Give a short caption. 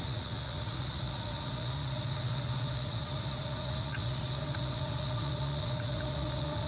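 Low diesel rumble of an approaching Norfolk Southern EMD SD70M locomotive's two-stroke V16, still out of sight, growing slowly louder.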